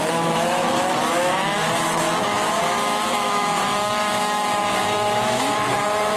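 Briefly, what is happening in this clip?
Engines of several demolition derby cars revving hard at once, their pitches rising and falling as they push and ram through the mud.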